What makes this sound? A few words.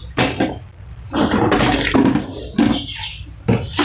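broom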